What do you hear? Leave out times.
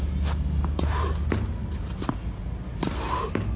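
Tennis ball rallied against a practice wall: racket strings striking the ball, the ball hitting the wall and bouncing on the court.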